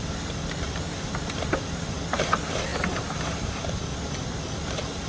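Steady hiss over a low hum, with a scatter of brief clicks and short chirps through the middle seconds.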